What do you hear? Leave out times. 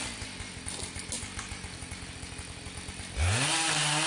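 Husqvarna 572 XP two-stroke chainsaw idling.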